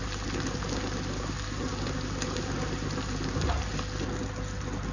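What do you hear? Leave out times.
Diced onion and chicken pieces sizzling in a nonstick frying pan, with a few sharp clicks of a metal spoon against the pan as the food is stirred.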